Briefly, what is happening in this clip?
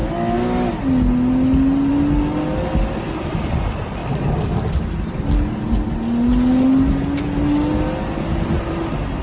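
A 2009 Porsche Cayman's flat-six engine heard from inside the cabin, revving up and easing off again and again as the car accelerates and slows, over a steady low road rumble.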